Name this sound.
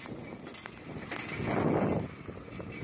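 wind noise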